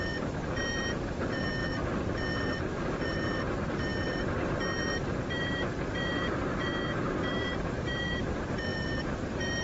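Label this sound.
variometer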